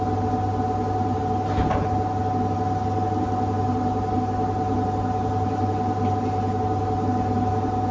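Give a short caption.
Refrigerated drinks vending machine humming steadily: a low hum under a few constant higher tones.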